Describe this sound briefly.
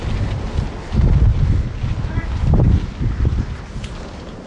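Mountain bike rolling downhill over stone paving.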